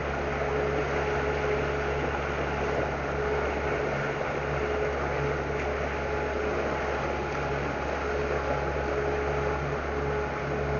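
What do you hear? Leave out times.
Outboard motor of a small inflatable boat running steadily at slow trolling speed, with water rushing along the hull.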